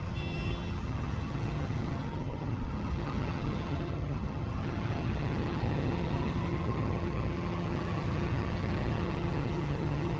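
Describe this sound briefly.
Embraer E170 regional jet's twin turbofan engines at takeoff power during the takeoff roll.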